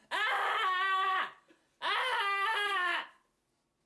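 A person crying out in two drawn-out vocal wails, each about a second long, the second starting about two seconds in.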